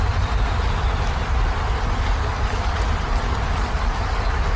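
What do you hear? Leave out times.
Steady rain falling, an even hiss with a low rumble beneath.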